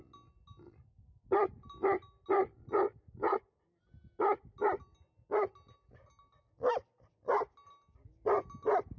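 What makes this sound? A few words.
dog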